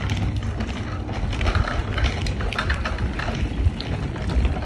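Footsteps of a person walking on a tarmac path: irregular light scuffs and taps a few times a second, over a low wind rumble on the phone microphone.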